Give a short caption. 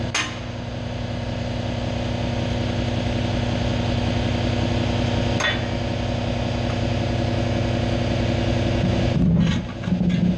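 Scattered metal clinks and knocks of steel parts and tools being handled at a hydraulic shop press.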